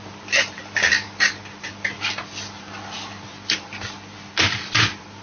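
Scattered small clicks and taps of a hand handling desk equipment, the KVM switch box and a computer mouse, with two louder sharp clicks in quick succession about four and a half seconds in. A low steady hum underneath.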